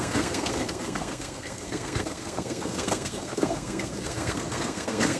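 A flock of homing pigeons cooing, several birds overlapping in a continuous low murmur.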